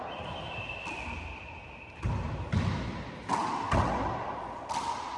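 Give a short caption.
A handball rally: the small rubber ball slapped by hand and smacking off the front wall and hardwood floor, a string of sharp thuds at irregular intervals that echo in the walled court.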